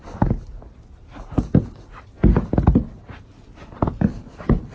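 Footsteps of boots on the snow-dusted wooden planks of a suspension footbridge: slow, uneven thuds, the heaviest about halfway through.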